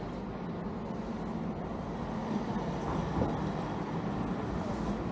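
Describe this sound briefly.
Steady running noise of a moving vehicle: a continuous low rumble and hum.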